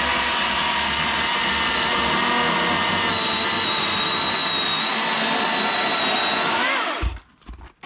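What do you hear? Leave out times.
Milwaukee M18 cordless chainsaw cutting through a hemlock log: a steady electric-motor whine with the chain ripping through wood.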